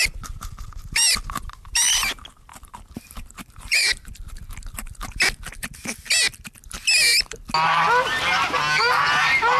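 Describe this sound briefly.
A run of animal calls.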